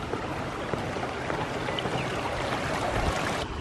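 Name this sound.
creek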